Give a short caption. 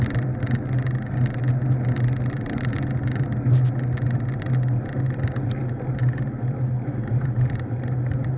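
Steady engine drone of a moving vehicle at constant speed, with road noise and frequent short sharp rattling clicks from the mounted camera.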